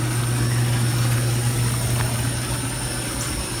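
A steady low mechanical hum, like a motor running, with faint steady high-pitched tones above it.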